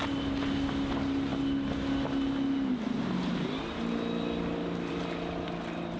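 Volvo Penta 5.0 GXi V8 sterndrive of a Rinker 230 Atlantic sportsboat running at planing speed, a steady engine drone whose pitch drops about three seconds in as the boat passes and heads away.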